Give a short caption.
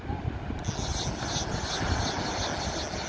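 Wind buffeting the microphone in an uneven low rumble, over the steady wash of surf breaking on the beach.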